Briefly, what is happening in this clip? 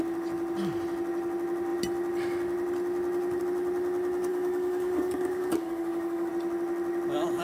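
Small electric pitching machine humming steadily.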